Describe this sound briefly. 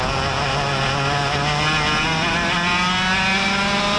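100cc two-stroke racing kart engine at full throttle.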